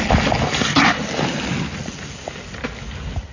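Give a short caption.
Mountain bike riding past on a dirt trail.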